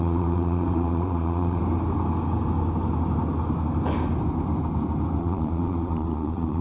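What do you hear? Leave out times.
Maxxi NDR85 Turbo Matic combine harvester running while it harvests rice, its engine and threshing machinery a continuous steady drone.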